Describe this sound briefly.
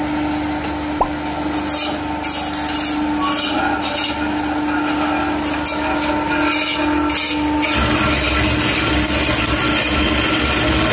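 Shark 260 metal-cutting band saw running.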